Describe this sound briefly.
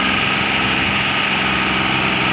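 Mahindra 265 DI tractor's three-cylinder diesel engine running under load, hauling a loaded sugarcane trailer through wet mud. The engine note shifts up and down in pitch several times.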